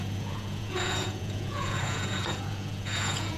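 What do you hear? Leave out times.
Metal spoon stirring flour-coated chicken pieces in a glass bowl: a few light scrapes and clicks of the spoon against the glass, over a steady low hum.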